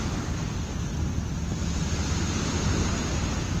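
Steady outdoor background noise: an even, soft hiss with no distinct events.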